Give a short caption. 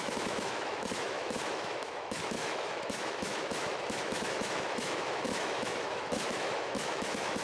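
Fireworks barrage.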